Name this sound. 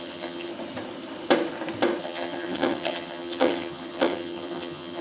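ladle stirring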